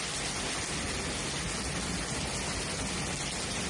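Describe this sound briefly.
Torrential typhoon rain pouring down on a paved road and gardens: a steady, dense hiss, rain like a waterfall.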